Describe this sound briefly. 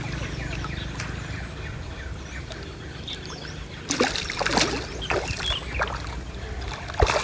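Water splashing and sloshing in irregular bursts, over a steady low rumble.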